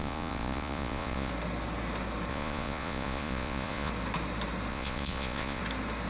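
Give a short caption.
Scattered small clicks and taps as hands fit a carbon fiber grille insert and start its screws into a car's plastic front grille, over a steady background hum.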